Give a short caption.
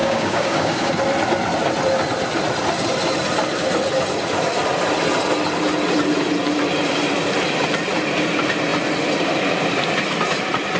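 Steam locomotive 34046 Braunton, a rebuilt Bulleid West Country class Pacific, running tender-first past at close range with its train of coaches: a steady, loud clatter of wheels on the rails.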